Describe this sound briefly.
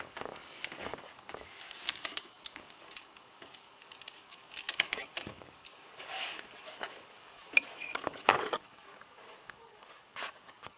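Stiff cardstock rustling, tapping and scraping as the heart-shaped flaps of a paper explosion box are handled, with irregular small clicks and snaps.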